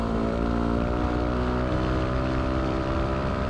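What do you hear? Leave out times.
Yamaha Aerox 155 scooter's single-cylinder engine running through a K'RACE standard-racing aftermarket exhaust while being ridden.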